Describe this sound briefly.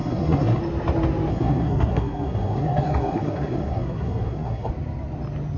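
Enoden (Enoshima Electric Railway) train passing close by: its wheels click over the rail joints, with a whine that falls slowly in pitch as it goes by, over a steady low rumble.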